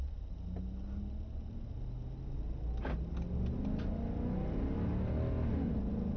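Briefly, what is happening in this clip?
6.4-litre HEMI V8 of a 2017 Ram 2500 Power Wagon on its stock air intake, heard from inside the cab as the truck accelerates from a slow roll.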